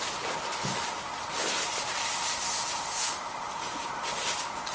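Kitchen paper towel rustling and crinkling in a few short bursts as hands are wiped with it, with a soft knock about a second in.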